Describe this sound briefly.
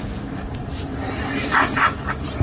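Knife slicing raw pork into long strips on a plastic cutting board.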